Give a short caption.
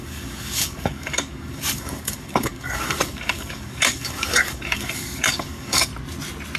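Irregular metallic clicks and rattles as a Briggs & Stratton 4.5 hp single-cylinder mower engine is turned over by its pull-starter during a compression test, a gauge screwed into the spark plug hole.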